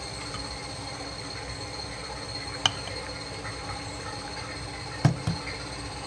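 Vacuum pump running steadily with a faint whine, drawing suction through a glass filter funnel and flask during vacuum filtration. Two short sharp clicks break in, about two and a half seconds in and a louder one near the end.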